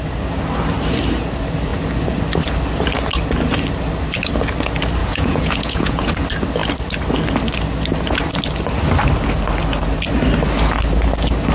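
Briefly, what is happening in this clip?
Close-miked mouth sounds of eating a sticky honey jelly: irregular wet clicks and smacks as it is licked, sucked and bitten.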